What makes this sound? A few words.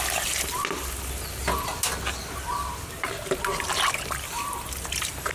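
cooking pot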